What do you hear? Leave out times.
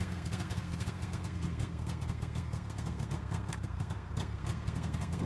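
Cold start of a 2000 Polaris Indy 600 XC snowmobile on choke.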